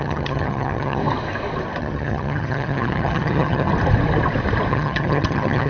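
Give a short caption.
Scuba diver breathing through a regulator underwater.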